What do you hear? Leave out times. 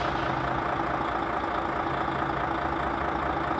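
Mercedes-Benz Actros diesel truck engine idling steadily while the truck stands parked.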